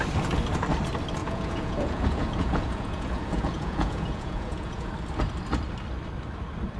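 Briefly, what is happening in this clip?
Amamiya No. 21, a small narrow-gauge steam locomotive, running past with its coaches, the wheels clicking over the rails.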